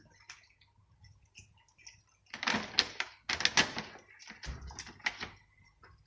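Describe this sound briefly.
Stray cats crunching dry kibble off stone paving.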